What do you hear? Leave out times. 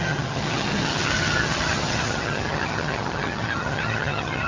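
Beach ambience.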